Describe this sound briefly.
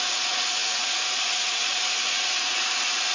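Sandblasting cabinet's blast gun hissing steadily as abrasive is sprayed onto a pressed-steel toy road grader, stripping its old green paint.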